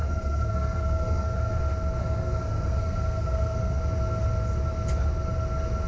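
Steady cabin noise of a Boeing 777 airliner rolling on the ground after landing: a low rumble with a constant whine held at two pitches. A faint tick comes about four and a half seconds in.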